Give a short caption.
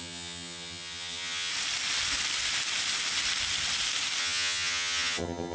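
Sirloin steak sizzling in a cast-iron pan over a wood fire.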